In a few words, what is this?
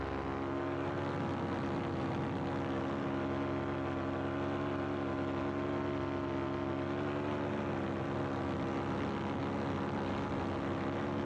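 paramotor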